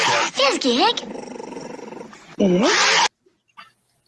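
A stream-alert sound clip with a dog-like animal sound, played for a 'puppy treat' channel-point redemption. It has loud noisy bursts and pitched cries that dip and rise, and it cuts off abruptly a little past three seconds.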